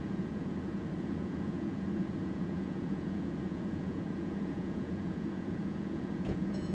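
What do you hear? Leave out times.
Steady running hum of a parked car, heard inside its closed, empty cabin.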